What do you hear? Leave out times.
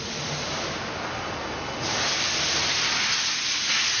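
3-axis CNC wood router running, a steady mechanical hiss with motor whines that glide in pitch as the gantry moves.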